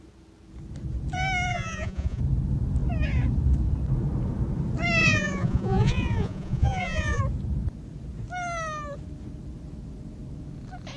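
Domestic cat meowing repeatedly, about seven short meows each sliding down in pitch, over a low rumble that stops suddenly partway through.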